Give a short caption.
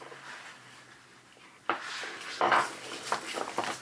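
Small plastic bottles and containers clattering and knocking against one another as a Nile monitor lizard clambers over them.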